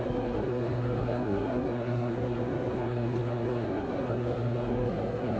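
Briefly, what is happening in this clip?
Steady road noise inside a moving car's cabin at freeway speed, with a low, steady hum under it.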